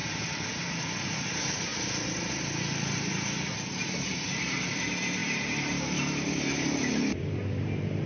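Pressure-washer jet hissing as it sprays a van's tyre and wheel arch, with a steady low machine hum underneath. The spray hiss stops suddenly near the end, leaving the low hum.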